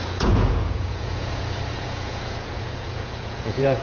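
A car hood slammed shut about half a second in, one sharp bang, over the steady idle of the 2015 Chevrolet Equinox's 2.4-litre four-cylinder engine.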